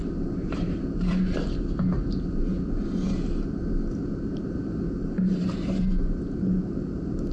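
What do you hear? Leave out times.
Serving spoon scraping and knocking against a cooking pot as curry goat is spooned onto a plate of rice.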